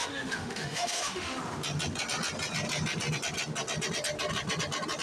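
Small motorcycle engine running with a rapid, even pulsing beat.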